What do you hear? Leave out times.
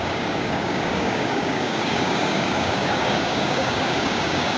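Ocean surf breaking and washing up the sandy shore.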